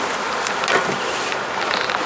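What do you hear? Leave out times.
Honeybees buzzing in a steady hum around an opened hive.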